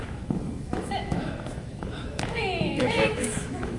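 Dance shoes stepping, kicking and landing on a hardwood floor in a large hall, giving several sharp taps and thuds. A voice joins in during the second half.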